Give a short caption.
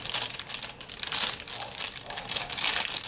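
Thin clear plastic bag of pancake mix crinkling in a string of short rustles as fingers twist and tug at its top to open it.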